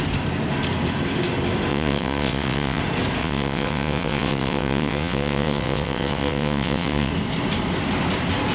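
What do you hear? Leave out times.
Union Pacific freight diesel locomotive's multi-note air horn sounding for a grade crossing.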